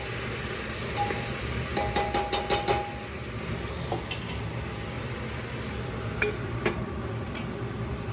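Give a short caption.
Metal spoon stirring and knocking against a cooking pot.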